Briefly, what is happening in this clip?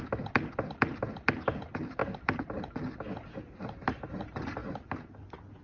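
Long, thin wooden rolling pin rolling dough into thin sheets on a wooden board, giving light knocks and clatters as it is pushed back and forth.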